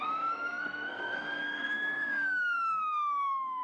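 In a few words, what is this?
siren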